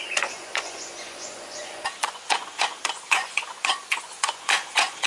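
Sharp, quick taps of a kitchen knife point being jabbed into a raw whole chicken and striking the woven bamboo tray beneath it. The taps are sparse at first, then come about three a second and grow louder from about two seconds in.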